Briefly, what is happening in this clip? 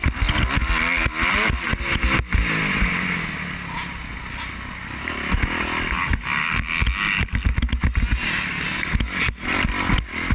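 Dirt bike engine revving up and down as it rides a motocross track, heard through heavy wind buffeting and knocks on the mounted camera's microphone.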